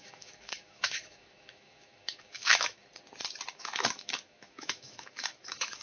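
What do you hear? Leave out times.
Foil Pokémon booster pack being crinkled and torn open: a string of short crackling rips and rustles.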